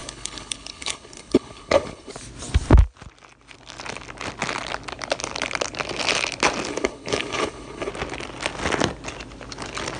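Clear plastic bag crinkling and tearing as a remote control is unwrapped, in a dense run of small crackles. A single loud knock comes about three seconds in.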